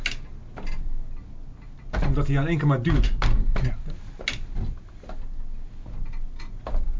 naar boven onder de molenkap zonder te malen
de trap op, tussenverdieping en dan boven onder de kap
taking the little stairs to go up under the roof of the windmill
Leiden, The Netherlands, 31 August 2011, ~12:00